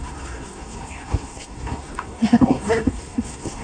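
Hands rubbing and patting plastic wrap over a wet acrylic-painted canvas, a soft crinkling rub, with a short wordless vocal sound from a child about two and a half seconds in.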